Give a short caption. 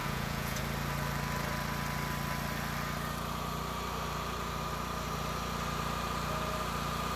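Rayco RG 1625 stump grinder's engine running at a steady speed.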